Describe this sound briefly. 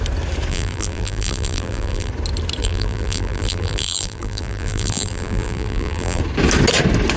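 Zetor 4011 tractor's four-cylinder diesel engine running steadily.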